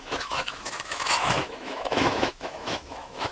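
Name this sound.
ice eating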